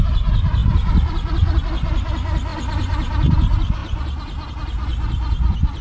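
Remote-control ornithopter's motor and flapping drive whining in flight, a thin whine that pulses about five times a second and shifts slightly in pitch, under low wind rumble on the microphone.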